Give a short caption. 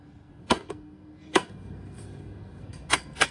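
Rubber mallet striking the metal bracket of an old power steering reservoir to knock it loose.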